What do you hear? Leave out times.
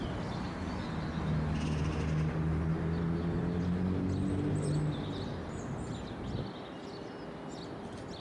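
Birds chirping over faint outdoor noise while a Class 47 diesel locomotive running light approaches.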